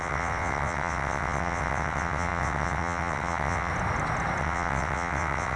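A cricket chirping at night: a steady, even run of high, short chirps, about six a second, over a constant low hum and background noise.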